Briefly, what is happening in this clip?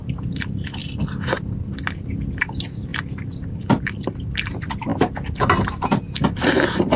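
A person chewing and eating sea urchin close to the microphone, with irregular short clicks and bites.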